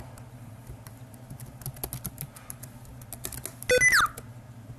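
Computer keyboard typing, quick irregular key clicks as a password is entered. About four seconds in, a brief, loud tone falling in pitch cuts in, the loudest sound, over a steady low hum.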